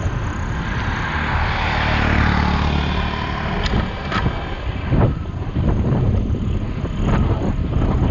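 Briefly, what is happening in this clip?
Wind rushing over the microphone of a moving rider's camera, with steady low road rumble.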